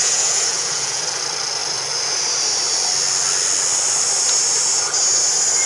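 Steady high-pitched insect chorus, a continuous shrill buzz that dips briefly about four and a half seconds in.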